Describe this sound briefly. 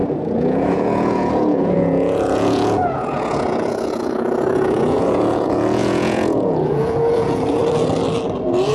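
Pickup truck engines revving hard during burnouts, their pitch repeatedly rising and falling as the drivers work the throttle while the rear tyres spin on the pavement.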